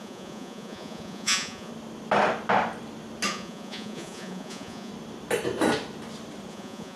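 Steel pots and kitchen utensils clattering: scattered sharp knocks and clinks, the loudest about two seconds in, a few of them with a short metallic ring, over a steady low hum.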